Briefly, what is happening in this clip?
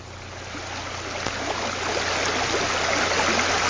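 Flowing water of a stream, fading in gradually from faint to moderate, with a low steady hum beneath.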